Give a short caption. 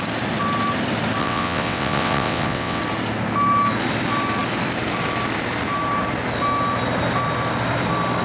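Diesel engine of a Case skid steer loader running hard on a road-milling job, with other heavy machinery running alongside and a high steady whine over the first part.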